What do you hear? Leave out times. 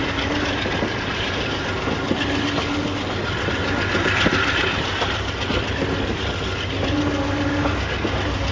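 A train running on the rails: a steady low rumble with clicking and clacking from the wheels, and a few higher-pitched squeals rising over it now and then.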